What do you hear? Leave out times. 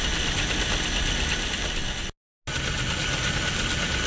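Small electric motor of the ROKR LKA01 wooden steam traction engine model running steadily, driving its gear train.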